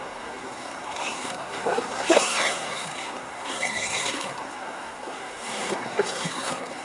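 River current flowing with a soft, steady rush; a few short chirps sound over it between about one and four seconds in.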